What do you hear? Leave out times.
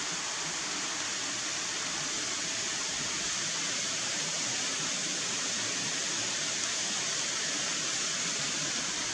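A rocky creek rushing over small waterfalls and sheets of bedrock.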